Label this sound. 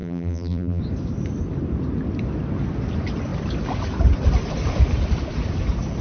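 wind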